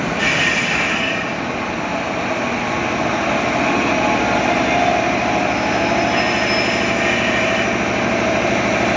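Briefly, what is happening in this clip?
JR 201-series electric train pulling into a station: steady wheel and running noise with a faint gliding electric whine from its armature-chopper control.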